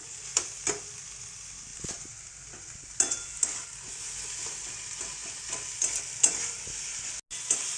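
Potatoes and lentil bori frying in oil and mustard paste in a metal kadai, sizzling steadily, while a metal spatula stirs them, scraping and clinking against the pan about once a second.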